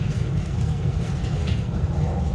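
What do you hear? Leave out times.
Steady low rumble of room noise, with scattered light clicks and taps from Rottweiler puppies moving about on a tiled floor and nudging a metal food bowl.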